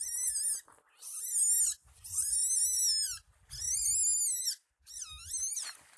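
Young common palm civet kits calling: a series of about six high-pitched, wavering squeals, each lasting about half a second to a second, with short gaps between them.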